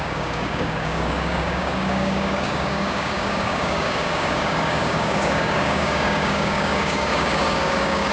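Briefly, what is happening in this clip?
Diesel switcher locomotive engine running steadily as it moves a cut of tank cars.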